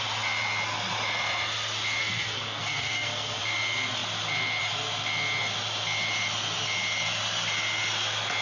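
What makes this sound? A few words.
reversing beeper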